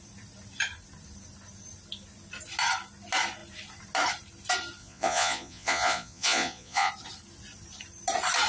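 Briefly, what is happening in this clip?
Steel spoon scraping and stirring chana dal, coriander seeds and dried red chillies roasting in a little oil in a stainless steel pan.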